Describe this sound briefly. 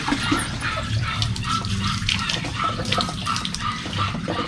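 Water running from a garden hose and splashing into a plastic bucket as a puppy is rinsed in it.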